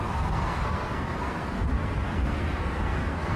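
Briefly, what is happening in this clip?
A four-engine Boeing 747-400 freighter's jet engines at takeoff power through the takeoff roll and climb-out.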